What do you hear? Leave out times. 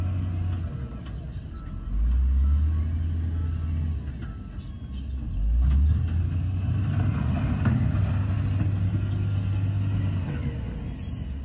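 Diesel engine of a wheel loader running and revving up several times, its pitch climbing with each push.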